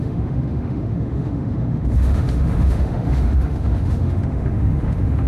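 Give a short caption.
Jet airliner's turbofan engines and runway rumble heard from inside the cabin.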